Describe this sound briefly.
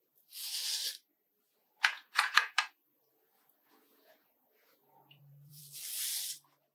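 A shaving brush working lather in a plastic bowl.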